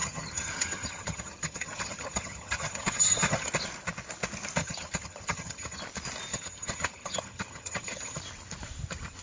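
Hoofbeats of a Rocky Mountain Horse mare under saddle, moving at a steady gait over a dirt track, with one sharper, louder knock about three seconds in.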